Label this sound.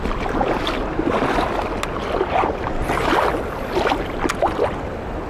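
river water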